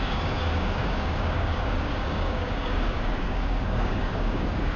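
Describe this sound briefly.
A moving bus heard from inside its cabin: a steady engine and road rumble.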